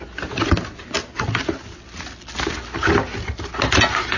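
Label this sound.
packaging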